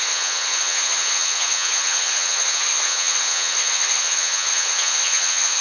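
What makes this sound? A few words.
insects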